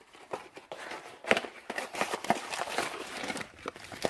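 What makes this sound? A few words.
butter wrapper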